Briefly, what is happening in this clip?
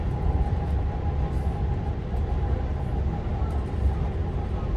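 Inside a Z 20500 double-deck electric multiple unit running at speed.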